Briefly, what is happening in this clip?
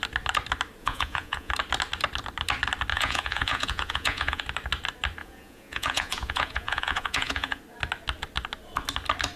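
Fast continuous typing on a Skyloong GK61 60% mechanical keyboard.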